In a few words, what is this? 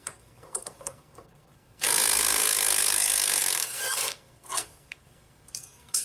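power tool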